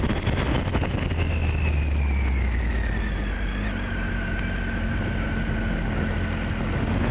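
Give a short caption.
Motorcycle engine under way on a cobbled mountain road, its pitch rising and falling slowly several times as the throttle is opened and closed through the bends, over a steady rush of road noise from the cobblestones.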